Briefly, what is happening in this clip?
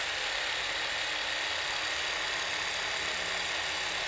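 Jigsaw running steadily as it bevel-cuts PVC trim board along a scribe line.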